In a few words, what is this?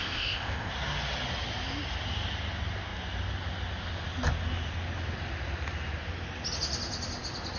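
road traffic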